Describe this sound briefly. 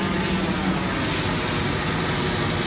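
Old Claas self-propelled combine harvester running at work cutting barley.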